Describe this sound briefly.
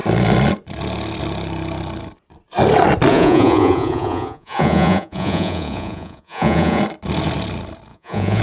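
Big cats roaring and snarling in a chopped run of short bursts, each cut off abruptly.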